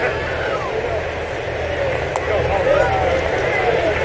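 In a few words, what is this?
catcher's mitt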